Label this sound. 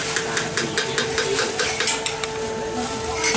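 dishes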